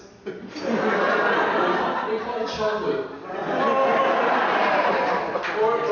No., Chenggong 2nd Street, Zhubei City, Hsinchu County, Taiwan - Stand-up Comedy at Ruban Bistro
A few minutes from Chiu Ka-Un's set, part of a comedy night hosted by Sam Yarbs. The audience eats and drinks while enjoying the performance at Ruban Bistro (in operation from 2019-2021). Stereo mics (Audiotalaia-Primo ECM 172), recorded via Olympus LS-10.
新竹縣, 臺灣